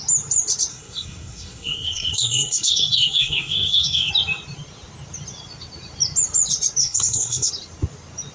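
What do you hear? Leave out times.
A small songbird singing.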